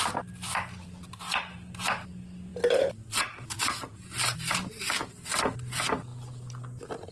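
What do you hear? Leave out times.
Large kitchen knife cutting and chopping apple, garlic and ginger on a wooden cutting board.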